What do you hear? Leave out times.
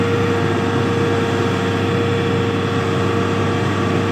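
Tata Hitachi Zaxis 210LCH excavator's diesel engine running steadily under digging work, with a steady whine over the engine hum.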